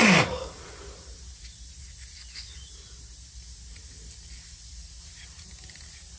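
A short, loud blast of compressed air from an air-compressor blow gun, about half a second long just after the start, blowing out a carburettor float bowl. Faint small handling sounds follow.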